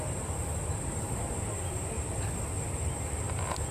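Insects droning with a steady, unbroken high-pitched tone. Under it runs a low steady rumble from a taxiing jet airliner's engines.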